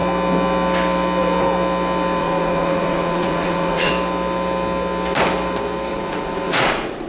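Steady electrical mains hum, several pitches held together, with a sharp click about five seconds in; the hum cuts off with a thump near the end.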